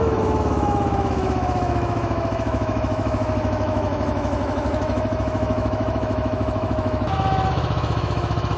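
Tracked spider aerial lift's power unit and hydraulics running as the upper carriage slews round on the undercarriage to line up its alignment arrows. A steady running sound carries a whine that falls slightly in pitch and then holds steady, with a small change about seven seconds in.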